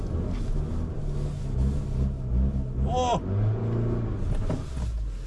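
Small hatchback's four-cylinder engine working hard under load while the car climbs a steep grassy hill, its revs sinking in the second half as the car runs out of momentum and fails to make the climb. A brief shout is heard about halfway through.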